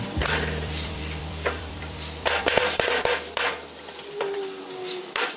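Hands rubbing and wiping across a chipboard shelf board set in a steel bench frame, with several sharp knocks of wood against the frame.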